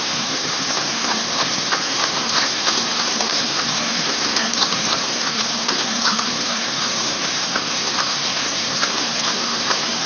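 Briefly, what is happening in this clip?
A Himalayan cat chewing and eating, heard faintly as irregular small clicks and crunches.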